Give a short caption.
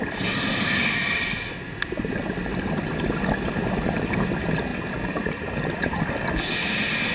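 Scuba diver breathing through a regulator underwater.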